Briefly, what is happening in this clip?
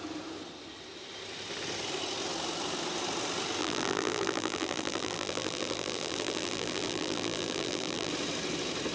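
Loud, steady mechanical running noise.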